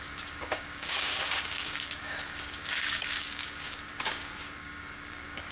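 Gift packaging crinkling in two short bursts, about one and three seconds in, with a few light clicks from handling, over a faint steady hum.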